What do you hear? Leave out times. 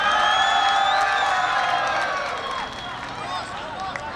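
Football spectators shouting.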